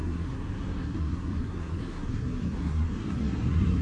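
Iveco Urbanway 12 hybrid city bus standing at a stop, running with a steady low rumble and a faint high whine that slides slightly down; the rumble grows a little louder near the end.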